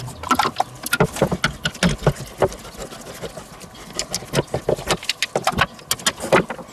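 Hand-crank can opener clicking in an uneven run of sharp ticks as it is worked around the rim of a metal food tin. Near the end, juice poured from the opened tin runs softly into the bowl.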